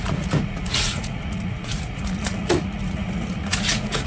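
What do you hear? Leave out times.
Trading cards and their plastic holders being handled: scattered light clicks, taps and rustles, with a faint steady low hum underneath.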